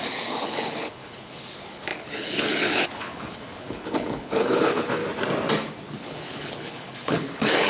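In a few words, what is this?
pencil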